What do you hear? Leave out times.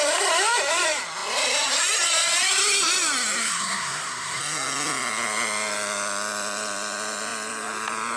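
Radio-controlled off-road buggy's motor revving up and down continuously as it drives.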